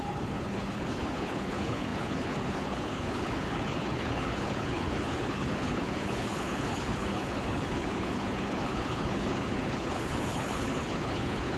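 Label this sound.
subway train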